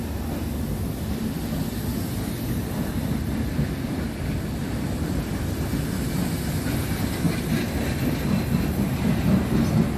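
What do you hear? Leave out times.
Steam train running, with a steady rumble and rail clatter.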